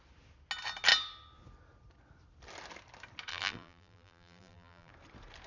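Metal clinks of steel bolts being fed through a rubber driveshaft flex disc and its flange: a sharp ringing clink about a second in, then a stretch of scraping and clicking around two and a half to three and a half seconds in.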